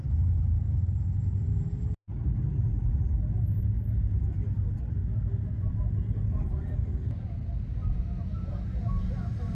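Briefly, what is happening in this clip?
Lowered mini trucks cruising past on the street: engines running and tyres on the road, under a deep low rumble throughout.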